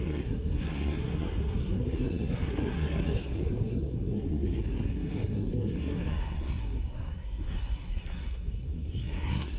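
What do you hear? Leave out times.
Align T-Rex 550E electric RC helicopter flying.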